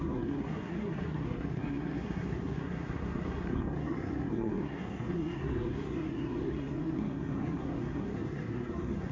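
Racing mini bike's small engine running hard at high revs, held steady, with a few quick dips and recoveries in pitch about halfway through as the throttle is eased and reopened.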